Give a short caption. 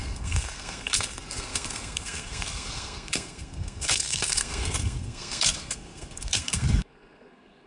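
Sharp cracks and knocks of a hand tool chopping branches off a scrub oak, about seven strikes at uneven intervals.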